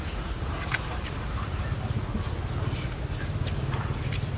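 A metal spoon scraping seeds and pulp out of a hollowed tomato half, giving a few light, separate clicks and scrapes, over a steady low rumble.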